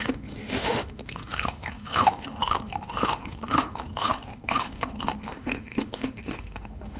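Close-miked crunching bites and chewing of spicy sauced fried chicken: many short, irregular crisp crunches as the coated pieces are bitten and chewed.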